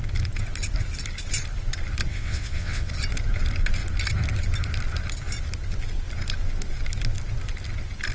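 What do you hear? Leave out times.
Ski-touring gear being handled: scattered clicks and metallic rattles as ski crampons are fitted to touring ski bindings, over a steady low rumble.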